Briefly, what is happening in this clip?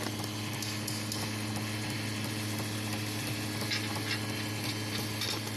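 Electric machine for cutting grooved slate chips, running steadily with a constant motor hum and a gritty cutting noise, with a few brief clicks and scrapes as chips pass through.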